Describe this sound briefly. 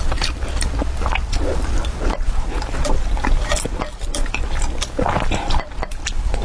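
Close-miked eating sounds: a person biting and chewing braised pork and rice, with many quick, irregular mouth clicks.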